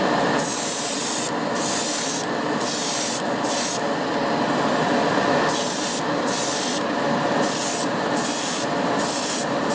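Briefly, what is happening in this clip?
Spray paint hissing out in short bursts onto a small diecast car body.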